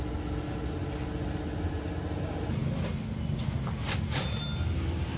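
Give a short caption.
Steady low rumble with a faint hum, like running machinery.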